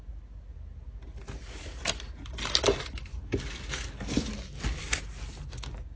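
Plastic icing piping bags crinkling and rustling as they are handled, with small clicks and taps, starting about a second in and stopping shortly before the end.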